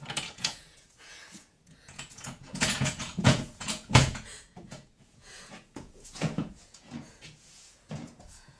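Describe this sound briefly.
Padlock on a cabinet being worked at by hand.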